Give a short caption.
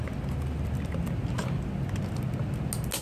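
Packaging of a Funko Mystery Minis blind box being torn open and handled.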